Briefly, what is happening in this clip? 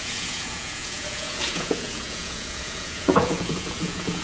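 Kitchen tap running water into a stainless steel sink as a ceramic Stone Wave egg cooker is rinsed and scrubbed with a sponge under the stream, with a few knocks of the dish.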